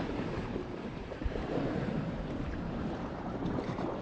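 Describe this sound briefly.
Sea waves washing and splashing against a rocky shoreline, a continuous wash that swells and eases, with wind on the microphone.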